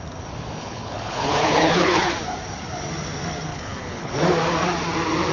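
Small quadcopter's electric motors and propellers buzzing in flight, surging louder twice for a second or so as the throttle is raised.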